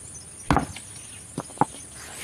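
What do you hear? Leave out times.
A coconut struck again and again against a stone to crack it open for a puja offering.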